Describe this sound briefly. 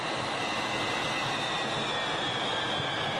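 Mirage III's ATAR 09C turbojet running steadily at low power during taxiing.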